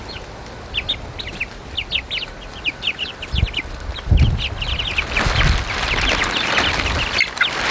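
A flock of young Red Ranger meat chickens calling with many short, high chirps and peeps, overlapping and repeated throughout. Around the middle come a few low thuds and some rustling.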